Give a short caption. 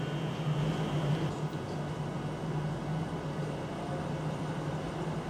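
Passenger multiple-unit train pulling out past the platform.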